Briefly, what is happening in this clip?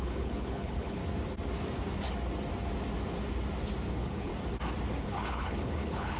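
Large engine idling steadily nearby, a constant low rumble.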